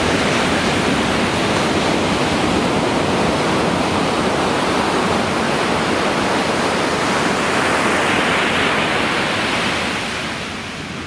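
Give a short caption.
Ocean surf breaking and washing up a sandy beach.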